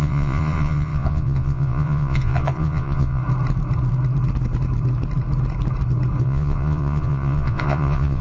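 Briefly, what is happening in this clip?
Steady wind rush over a road bike's handlebar-mounted action camera at about 23 to 25 mph, mixed with tyre noise on asphalt. A few faint clicks come through.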